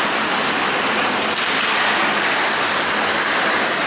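Steady ice-rink noise during ice hockey play: skate blades scraping and hissing on the ice over a constant arena hum.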